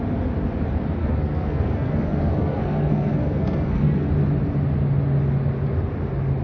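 A motor vehicle's engine running with a steady low hum, its pitch wavering a little.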